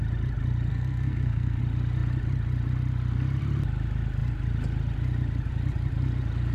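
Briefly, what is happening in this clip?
Triumph Street Triple 675's three-cylinder engine with an Arrow aftermarket exhaust, heard from the saddle.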